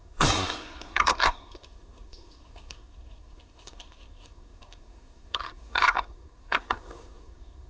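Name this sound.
rifle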